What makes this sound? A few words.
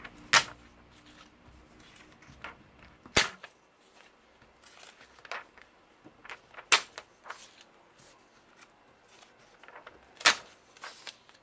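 paper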